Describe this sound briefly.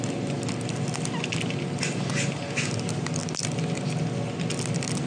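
Plastic wrapper of an L.O.L. Surprise Confetti Pop ball being peeled off by hand: scattered crinkles and crackles.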